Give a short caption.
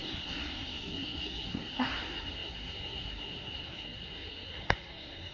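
Insects buzzing steadily at one high pitch over a low rumble.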